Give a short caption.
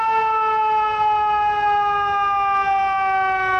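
FDNY fire truck siren wailing as the rigs pull out on a call. The tone climbs quickly.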